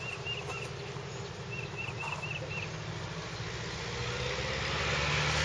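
Distant single-engine propeller plane, a Vans RV-6A, running at takeoff power and growing steadily louder as it rolls toward the listener. A few short high chirps come in two small groups in the first half, and the sound cuts out for a split second near the start.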